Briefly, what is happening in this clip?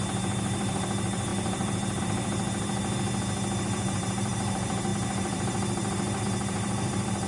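Luxor WM 1042 front-loading washing machine running its spin with an unbalanced load.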